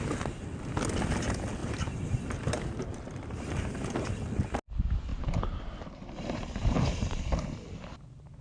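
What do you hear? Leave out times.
Mountain bike rolling fast over dirt singletrack: the tyres give a steady rumbling crunch, with frequent rattles and knocks from the bike and chain over bumps.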